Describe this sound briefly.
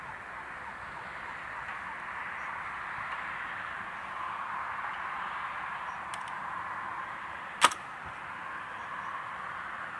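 A steady rushing outdoor background.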